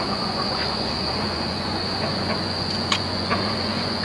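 Steady high-pitched insect trill, with a few faint clicks of the steel trap being handled, the clearest about three seconds in.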